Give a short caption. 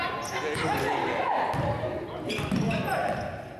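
A basketball bouncing on a hardwood gym floor, a few sharp knocks, among players' voices ringing in a large gym hall.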